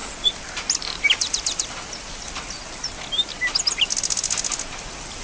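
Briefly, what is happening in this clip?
Outdoor ambience with wild songbirds chirping.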